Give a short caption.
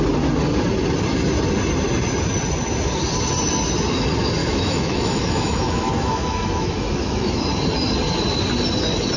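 Frecciargento high-speed train rolling into the station past the platform and slowing: a steady rumble of the wheels on the rails, with a faint high squeal above it.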